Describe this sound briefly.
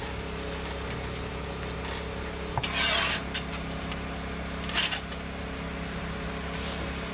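Street traffic with a steady low hum underneath.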